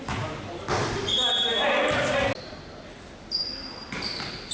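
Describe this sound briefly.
Basketball game in a gym: a ball bouncing on the hardwood court among players' voices and calls, all echoing in the large hall.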